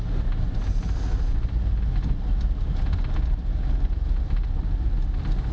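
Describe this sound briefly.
Car cabin noise while driving in the rain: a steady, deep road and engine rumble with rain spattering on the car, and a few brief clicks.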